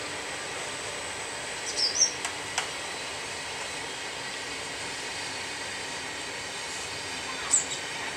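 Train of flatcars rolling past with a steady rumble of wheels on the rails. Short high bird chirps come through about two seconds in and again near the end.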